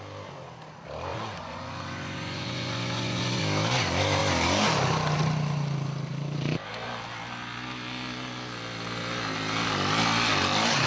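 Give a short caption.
Off-road dirt bike engine revving hard under load on a steep climb.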